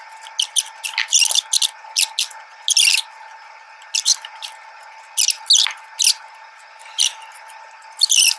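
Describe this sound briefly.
Irregular short, high-pitched rustles and crinkles of album pages and packaging being handled, over a faint steady whine.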